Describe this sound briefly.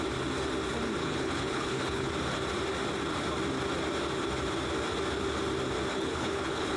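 Inside the cabin of a Bombardier DHC-8 Q400 taxiing: its two Pratt & Whitney Canada PW150A turboprop engines and propellers running at low taxi power, a steady drone with a constant hum.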